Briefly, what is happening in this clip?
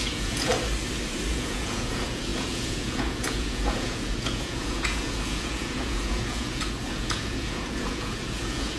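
Close-miked chewing and crunching of a crisp pan-fried stuffed flatbread dipped in chili sauce: a steady crackly noise with sharper crunches now and then.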